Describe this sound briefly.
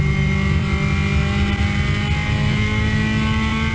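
Spec Miata race car's four-cylinder engine running hard, its note slowly rising in pitch as it accelerates.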